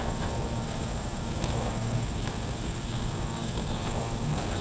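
Steady low outdoor rumble with a few faint, short high chirps of small birds scattered through it.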